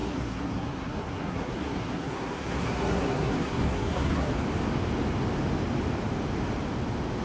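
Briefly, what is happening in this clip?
Ocean surf breaking and washing over a flat rock shelf.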